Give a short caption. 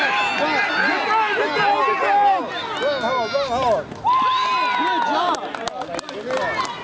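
Many high-pitched children's voices cheering and yelling together, overlapping, during a play in a youth softball game.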